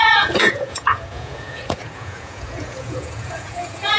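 A metal spoon clinking and scraping against an aluminium pressure cooker during stirring, with a few sharp clinks in the first two seconds. A short, high-pitched call sounds at the start and again about four seconds in.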